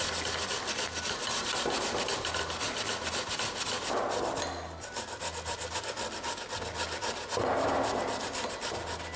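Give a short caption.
Raw potato grated by hand on a flat metal grater in a glass bowl: fast, even rasping strokes.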